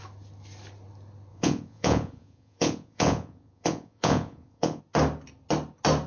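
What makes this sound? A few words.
hammer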